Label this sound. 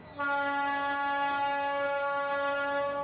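train horn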